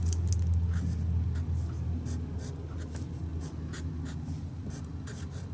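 A black marker scratching out short, irregular strokes as letters are written on gesso-coated paper, over a steady low hum.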